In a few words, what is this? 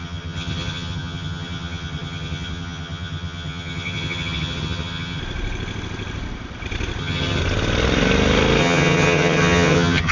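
boat motor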